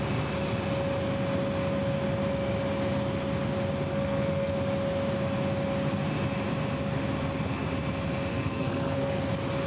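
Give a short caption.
Steady machine drone of airport ground-service equipment, with a constant mid-pitched whine over a noisy rumble.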